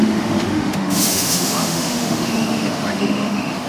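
Class 319 electric multiple unit drawing to a stop at the platform: a steady low hum from the train, with a short hiss of air from the brakes about a second in.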